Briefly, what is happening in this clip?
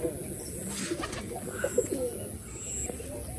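Several pigeons in a netted pigeon loft cooing over one another in short, repeated low coos.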